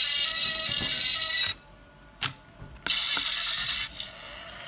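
A tune of steady pitched tones cuts off about one and a half seconds in. A sharp click follows, as a toy car's plastic gull-wing door is snapped shut. Then come two lighter clicks, and the tune briefly returns.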